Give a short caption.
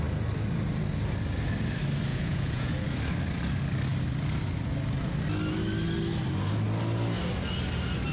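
Quad-bike ATV engines running as the four-wheelers drive past close by.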